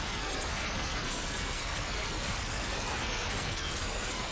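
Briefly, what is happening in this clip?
Steady white noise: an even, continuous hiss, played as a sleep aid for a baby.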